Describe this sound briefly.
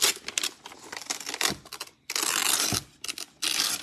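Wrapping paper being torn off a gift box by hand, in about six short rips at irregular intervals.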